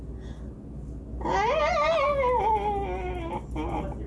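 A girl's voice holding one long wordless, wavering note for about two seconds, starting about one and a half seconds in, rising at first and then slowly falling in pitch.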